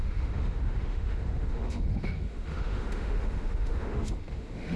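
Mountain bike rolling fast down a dirt trail, heard from a camera on the bike: a steady low rumble of wind and tyre noise, with a few sharp clatters from the bike, about one and a half and three and a half seconds in.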